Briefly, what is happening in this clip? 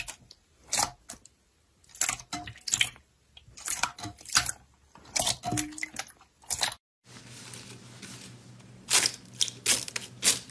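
Hands squeezing and pressing slime: wet squelches and drips as clear gel slime is worked in water.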